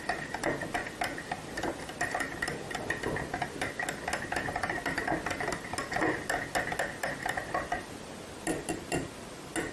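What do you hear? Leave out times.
A metal teaspoon stirring salt into water in a drinking glass, clicking rapidly against the glass with a ringing tone as the salt dissolves.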